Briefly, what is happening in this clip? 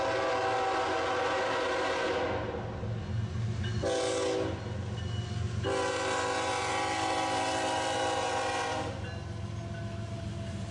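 BNSF freight locomotive air horn sounding three blasts over the low rumble of the diesels.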